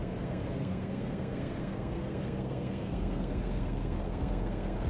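Several motorcycle engines running steadily as a group rides along the street.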